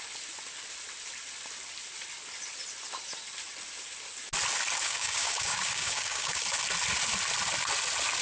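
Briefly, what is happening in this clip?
Outdoor rural ambience with a steady high-pitched drone.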